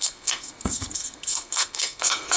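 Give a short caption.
A foam finger-sponge ink dauber pats ink onto the edges of a die-cut cardstock label, darkening them.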